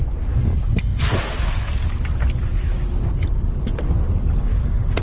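Wind rumbling on the microphone aboard a small boat. About a second in comes a short rushing splash as a wire crab trap is dropped overboard into the water.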